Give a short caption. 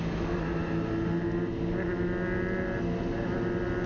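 Honda CBR1000RR-R's inline-four engine running at steady revs while riding.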